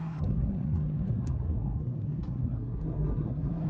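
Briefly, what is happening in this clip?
BMW engines and exhausts running as the cars drive off together.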